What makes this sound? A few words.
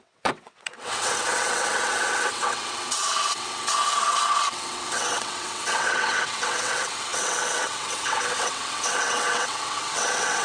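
grinder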